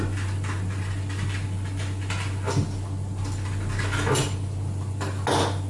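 Fluted pastry wheel rolling through pastry dough on a wooden board: faint soft taps and scrapes, with a sharper knock about five and a half seconds in as the wheel is put down on the board. A steady low hum runs underneath.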